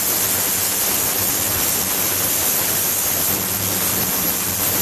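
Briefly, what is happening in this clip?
Ultrasonic cleaning tank running, with a glass bottle standing in the water: a steady hiss with a high steady whine over it, the noise of cavitation in the water.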